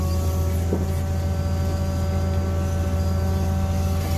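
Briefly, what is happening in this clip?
A 5-ton grapple truck's engine running steadily.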